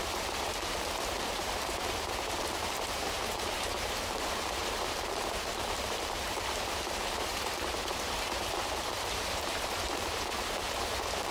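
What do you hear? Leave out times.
Steady rain: a dense, even hiss of many small drops.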